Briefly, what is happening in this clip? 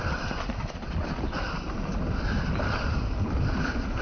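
Wind buffeting the microphone over the rattle, clicks and knocks of a mountain bike riding over a dirt trail.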